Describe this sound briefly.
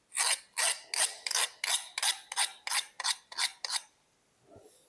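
Flat file rasping in quick, even strokes across the freshly cut end of a pipe to remove the burrs, stopping briefly a few times.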